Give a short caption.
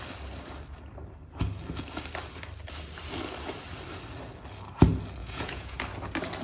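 Hands squeezing and rubbing a soap-soaked sponge in thick lather of soaked Palmolive soap: continuous wet squishing and crackling of foam, with a few sharp snapping clicks.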